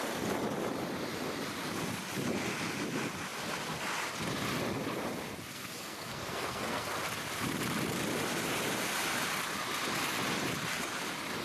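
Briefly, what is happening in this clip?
Wind buffeting the microphone of a camera moving fast down a snow slope, mixed with the hiss of sliding over groomed snow.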